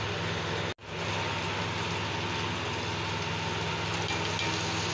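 Steady low mechanical hum with an even hiss, cut off for an instant about a second in.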